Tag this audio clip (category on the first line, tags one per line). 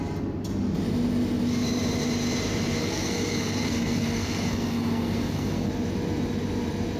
Sound effects > Other mechanisms, engines, machines
atmophere
field
recording